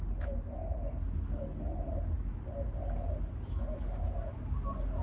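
A bird calling in a long, even series of low notes, about two a second, over a steady low rumble.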